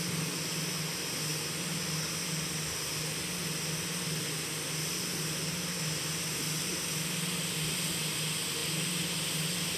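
Steady mechanical drone with a low hum and an even hiss, the sound of shrimp-pond aeration equipment running and churning the water.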